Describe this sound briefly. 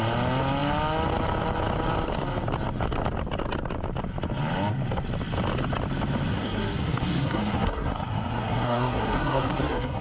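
Several demolition derby vans' engines revving up and falling back again and again, overlapping.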